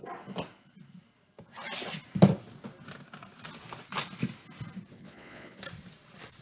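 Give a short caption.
Plastic shrink-wrap being slit with a small blade and pulled off a cardboard trading-card box.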